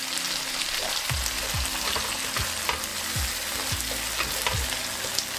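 Onion-tomato masala sizzling in hot oil in a pan, just after finely chopped tomatoes went in, while it is stirred. Regular strokes of the spoon against the pan come from about a second in, with small scraping clicks over the steady sizzle.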